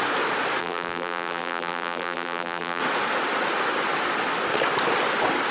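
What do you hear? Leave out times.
Steady rush of a shallow river running over stones.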